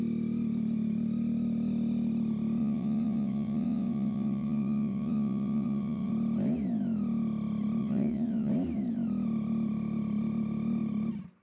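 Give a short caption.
Yamaha XSR900's 890 cc inline-three engine running steadily at idle through a Kelpi Custom Moto shorty aftermarket exhaust, loud.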